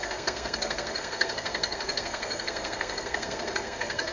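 Steam locomotive chuffing in a fast, even rhythm of short beats that does not change.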